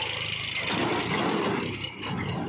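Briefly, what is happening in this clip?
Diesel farm tractors (a Mahindra and a Sonalika) running as they drive past pulling trailers, engine sound rising and falling.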